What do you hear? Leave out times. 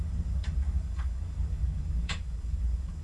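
Low, rough rumble of wind buffeting the microphone.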